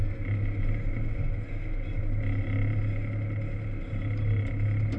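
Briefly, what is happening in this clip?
Volvo L70 wheel loader's diesel engine heard from inside the cab, running steadily under load while pushing snow.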